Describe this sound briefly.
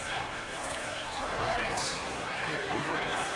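Steady murmur of many voices in a crowded convention hall, with crinkling and clicking from trading-card packs being opened and handled close by.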